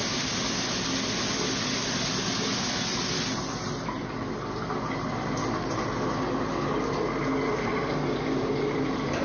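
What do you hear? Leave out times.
Walk-in shower running.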